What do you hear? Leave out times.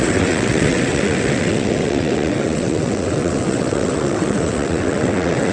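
Steady rush of surf breaking and washing up a sandy beach, with wind noise on the microphone. It is a continuous, even noise, strongest in the low range.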